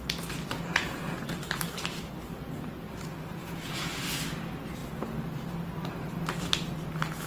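Sheet of paper crinkling and crackling in short sharp snaps as fingers fold it and press creases into a paper airplane, with a soft rustle of paper sliding about four seconds in.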